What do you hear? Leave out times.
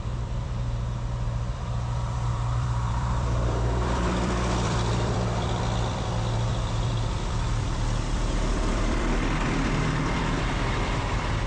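Farm tractor engines running as several tractors drive along a lane one after another. The engine note swells and shifts in pitch as each one comes close.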